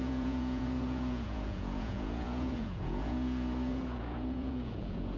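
Segway Fugleman UTV engine driving off-road, its revs rising and falling several times as the throttle is opened and let off.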